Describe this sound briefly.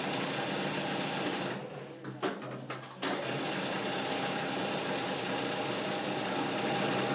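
Motor-driven coil-winding machine spinning a row of coil formers at speed, winding enamelled copper wire for washing-machine motor coils: a steady, dense mechanical whir.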